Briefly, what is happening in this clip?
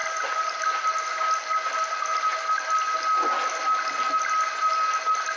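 A steady, even high tone held unbroken, with a weaker lower tone beneath it, over a soft water-like hiss.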